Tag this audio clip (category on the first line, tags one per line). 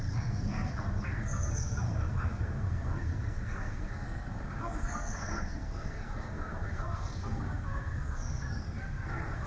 Soundscapes > Nature
soundscape
raspberry-pi
weather-data
Dendrophone
artistic-intervention
data-to-sound
natural-soundscape
field-recording
modified-soundscape
phenological-recording
nature
alice-holt-forest
sound-installation